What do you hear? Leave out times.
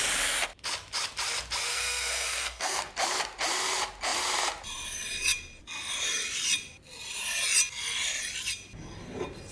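Abrasive sanding and grinding on a steel cleaver blade and its wooden handle, in several short spells: quick rhythmic scraping strokes, a stretch of steady power-tool sanding, stop-start bursts.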